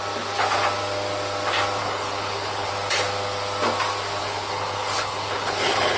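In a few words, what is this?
cordless drill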